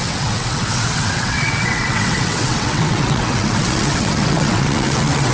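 Steady low rumbling background noise, with a faint, brief high whistle about one and a half seconds in.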